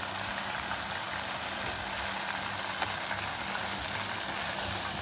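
Flour-coated chicken pieces deep-frying in hot oil: a steady bubbling sizzle that cuts off abruptly near the end.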